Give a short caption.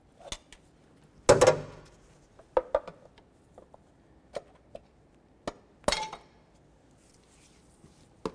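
Scattered clinks and knocks of a metal fuel rail and its fittings being worked and pried loose from the fuel injectors by hand.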